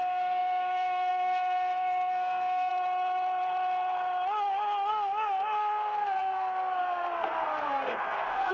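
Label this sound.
commentator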